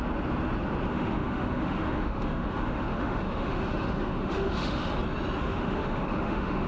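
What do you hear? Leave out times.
Steady road and tyre noise with engine hum, heard from inside a car's cabin while cruising at highway speed.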